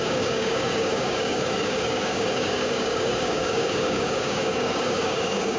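ROIDMI robot vacuum's self-emptying dock running its suction motor, a loud steady rushing noise with a constant mid-pitched hum, as it sucks the dust out of the docked robot's bin.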